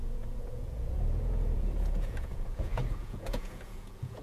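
Car engine of a manual-transmission car, heard from inside the cabin, running and revving under load as the car pulls away from a stop on a handbrake hill start. The rumble is loudest in the first half, with a few sharp clicks around three seconds in, and eases off near the end.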